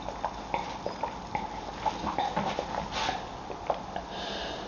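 A person gulping cola from a glass, heard up close: a string of soft wet swallowing clicks, a few a second, with a short breath a little after three seconds.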